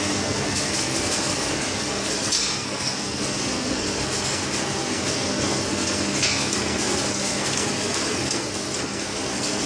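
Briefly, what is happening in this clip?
Electric arc welding crackling and hissing steadily in the welding booths, over a steady machinery hum.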